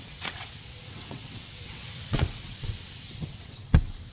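Scattered knocks and thumps from a mattress pad being handled and worked into place, the loudest about four seconds in, over a steady background hiss.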